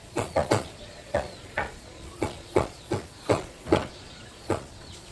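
Table sounds of people eating with chopsticks from small porcelain rice bowls: irregular short clicks and taps, about two a second.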